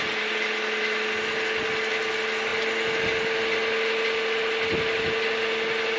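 Steady machine hum with a whine held at one pitch and creeping slightly upward, from the cable ferry's hydraulic propeller drive running, with a few faint clicks.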